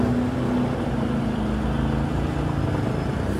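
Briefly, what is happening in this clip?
Can-Am ATV engine running under way.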